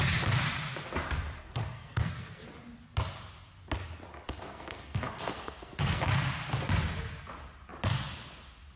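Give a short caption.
Volleyballs being spiked and bouncing in a gym.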